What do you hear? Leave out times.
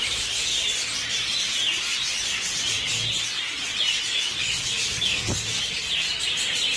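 Budgerigars chattering: a continuous dense twittering of many birds together.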